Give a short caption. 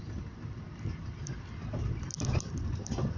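Road noise inside a moving vehicle: a steady low rumble from the engine and tyres.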